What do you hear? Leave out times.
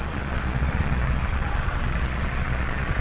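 Steady low engine rumble in slow, jammed traffic: a Honda Pop 110i's small single-cylinder four-stroke running at low speed, close beside an idling city bus.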